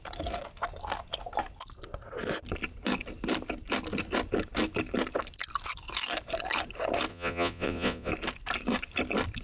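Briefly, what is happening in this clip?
Close-miked ASMR chewing of black bean sauce noodles and chewy beef large intestines: wet, sticky mouth sounds and smacks in quick succession, broken by a few short pauses.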